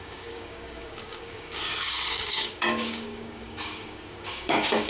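Whole spices (coriander seeds, cumin, fennel and black peppercorns) poured into a dry nonstick pan: a rattling hiss of seeds for about a second, two seconds in, then a few sharp clinks against the pan near the end.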